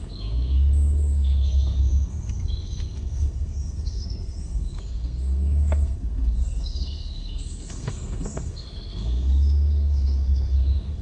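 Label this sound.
bird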